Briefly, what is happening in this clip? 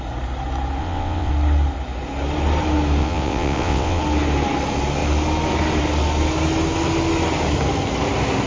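Heavy semi-trailer truck's diesel engine running as the truck drives in and manoeuvres, its engine note rising and falling.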